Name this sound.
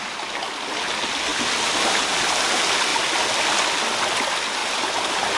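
ocean waves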